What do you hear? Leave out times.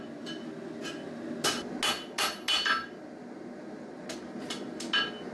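Hand hammer striking hot steel on an anvil in irregular runs of quick blows, each strike ringing.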